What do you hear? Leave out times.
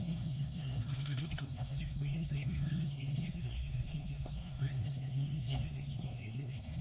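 Outdoor rural ambience.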